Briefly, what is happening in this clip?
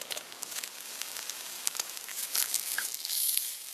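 Small wood campfire crackling with scattered sharp pops under a frying pan of eggs.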